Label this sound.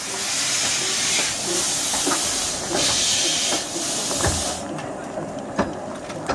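steam locomotive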